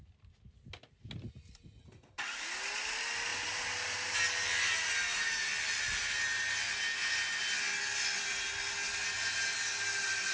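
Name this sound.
circular saw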